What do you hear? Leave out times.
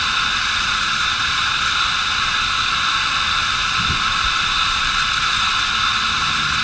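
Steady hiss of open-air ambience.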